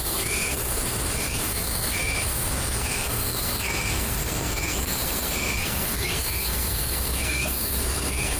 綠屋民宿, 埔里鎮桃米里 - Birdsong
Birdsong, at the Hostel
Nantou County, Taiwan, August 2015